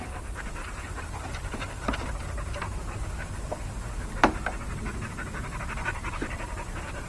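English springer spaniel panting faintly and rapidly close by, with scattered small clicks and one sharp click about four seconds in.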